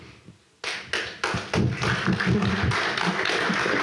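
Audience applauding: after a brief lull, scattered claps start about a second in and quickly thicken into steady applause.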